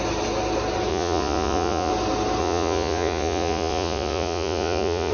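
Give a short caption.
Sewer vacuum truck running steadily.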